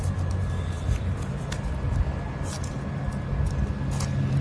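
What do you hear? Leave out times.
Snap-off utility knife blade cutting through corrugated cardboard: a run of short, irregular scratchy clicks and rasps as the blade is drawn along the line. A steady low hum runs underneath.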